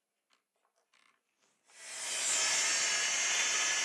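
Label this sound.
track saw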